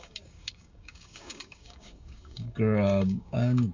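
A man's voice close to the microphone: a held, steady low hum, then a second, shorter one about three seconds in, over faint clicks and rattles inside a parked car.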